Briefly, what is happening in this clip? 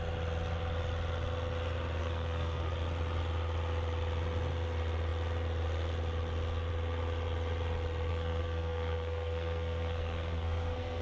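Valmet 903 tractor's diesel engine running hard under load while pulling a weight sled, a loud, steady note that holds its pitch.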